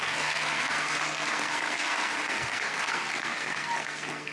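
Large audience applauding, the clapping dying down toward the end.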